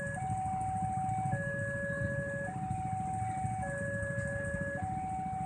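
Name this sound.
level crossing bell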